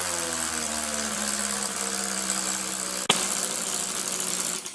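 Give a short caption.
Scale model V8 engine driving a wooden propeller, running at a steady speed.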